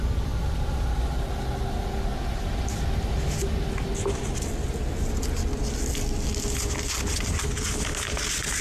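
A small sheet of paper rustling and crinkling as it is unrolled and unfolded by hand. The crinkling starts about three seconds in and is busiest near the end, over a low steady hum.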